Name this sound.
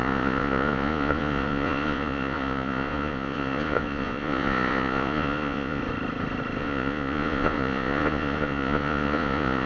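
motorcycle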